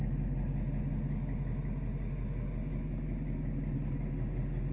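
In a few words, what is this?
car engine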